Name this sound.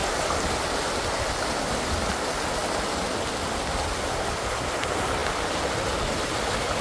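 rain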